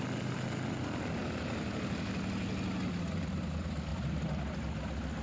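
Propeller aircraft engine droning steadily, with a dense rushing noise over it.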